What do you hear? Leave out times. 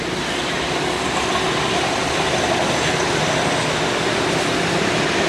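Steady distant engine rumble that grows gradually louder.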